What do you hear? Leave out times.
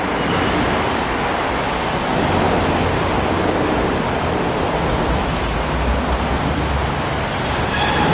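Steady outdoor rumble with wind buffeting the microphone.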